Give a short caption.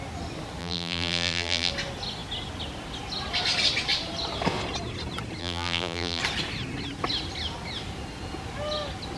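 A small flock of seed-eating birds chirping in repeated bouts of quick, high twittering.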